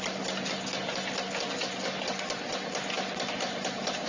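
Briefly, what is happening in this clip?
Spring washer making machine running, punching and cutting wire in a rapid, even clatter of strokes, with a steady hum underneath.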